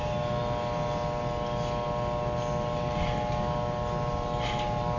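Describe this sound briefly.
Wahl Balding electric hair clipper buzzing steadily as it cuts a flat top.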